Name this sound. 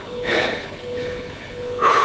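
breathing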